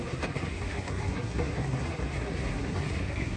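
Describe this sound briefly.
Mobile jaw and impact rock crushers running and crushing stone into aggregate: a loud, steady mechanical din, with a brief louder burst of noise late on.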